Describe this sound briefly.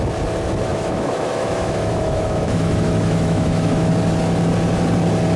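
Tow boat's engine running at speed.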